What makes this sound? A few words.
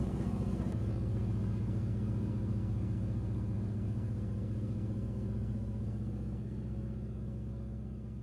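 aircraft engine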